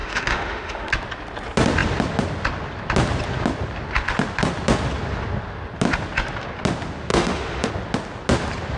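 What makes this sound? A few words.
fireworks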